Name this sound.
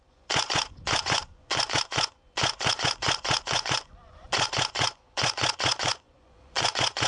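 airsoft gun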